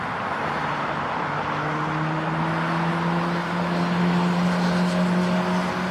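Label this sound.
engine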